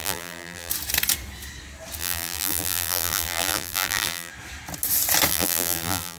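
Cardboard box being opened and unpacked by hand: a run of scrapes, rustles, short tearing sounds and sharp clicks, the sharpest about four seconds in.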